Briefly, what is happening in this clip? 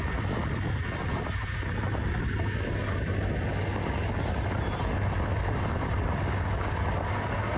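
Towing motorboat's engine running steadily at speed, a constant low drone, with wind buffeting the microphone.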